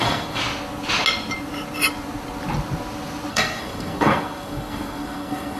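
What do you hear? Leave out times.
Metal serving spoon scraping and clinking against a stainless steel pot and a plate as rice is spooned out: scattered light knocks and scrapes.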